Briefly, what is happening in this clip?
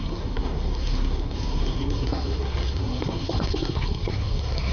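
BMX bike rolling over paving, with a steady low rumble from the tyres and a few light rattling clicks from the bike.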